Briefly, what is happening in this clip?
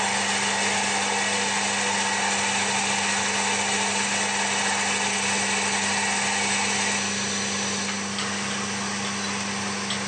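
Wood lathe running while a long drill bit fed from the tailstock bores lengthwise into a spinning walnut log: a steady drilling noise over a constant low motor hum.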